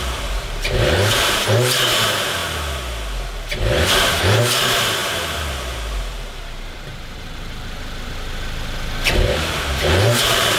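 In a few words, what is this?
car engine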